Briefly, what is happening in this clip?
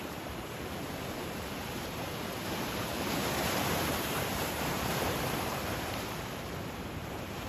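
Ocean surf washing over rocky ledges: a steady rush of breaking and draining water.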